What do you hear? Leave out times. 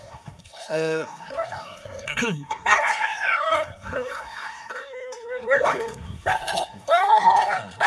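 A penned dog barking, yelping and howling again and again, with drawn-out rising-and-falling howls and a falling whine among shorter yelps.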